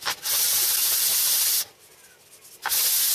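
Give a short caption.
A small metal plate rubbed by hand back and forth on a sheet of sandpaper laid flat on a board.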